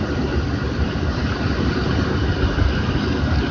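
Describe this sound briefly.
Pickup truck engine idling steadily, heard close up from beside the open hood.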